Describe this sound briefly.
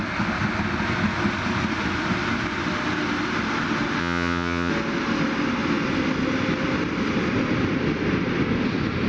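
A passenger train hauled by a pair of ČD class 113 electric locomotives approaching and passing close by: the rumble of its wheels on the rail grows loud, with a faint whine slowly falling in pitch.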